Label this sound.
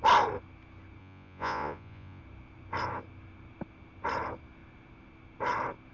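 breathing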